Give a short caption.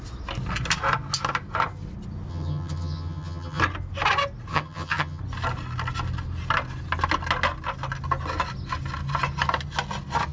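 Hand ratchet and socket being worked on motor mount bolts: metal tools scraping and clinking.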